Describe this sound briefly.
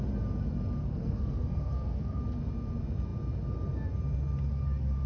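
Cabin noise of a CRJ-550 regional jet rolling on the runway: its rear-mounted turbofans run under a heavy, steady rumble with a thin constant whine.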